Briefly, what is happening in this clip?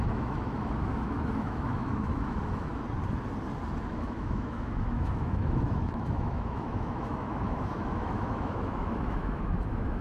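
Road traffic on the road beside the walkway: cars passing, a continuous rush of tyre and engine noise.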